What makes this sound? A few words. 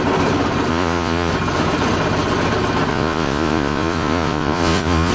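small engine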